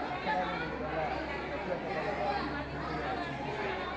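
A man speaking into a handheld microphone, with chatter from people around him.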